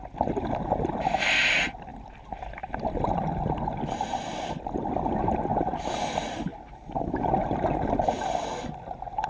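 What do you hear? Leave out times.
Scuba diver breathing through a regulator underwater.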